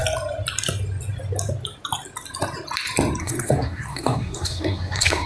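Wet mouth sounds of a person chewing a mouthful of rice and fish: irregular lip smacks and clicks, several a second.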